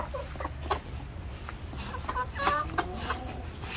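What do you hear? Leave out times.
Domestic hens clucking.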